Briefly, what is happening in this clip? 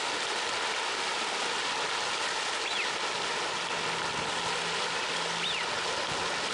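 Steady rushing water, an even hiss without low rumble.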